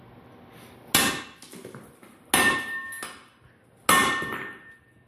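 Li'Jo utility shovel's blade chopping down onto a paver, three hard blows about a second and a half apart. Each strike lands with a sharp crack, followed by a short metallic ring.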